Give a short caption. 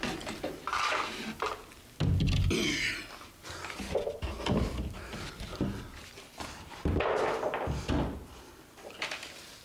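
A large sheet of cement backer board being handled and set against wooden wall studs: irregular thumps and scrapes as it knocks and slides against the framing.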